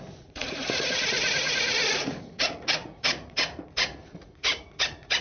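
Cordless drill-driver tightening the worm screw of a gear clamp on a foil dryer duct: the driver runs steadily for under two seconds, then comes about ten short sharp bursts, roughly three a second, as the clamp snugs down.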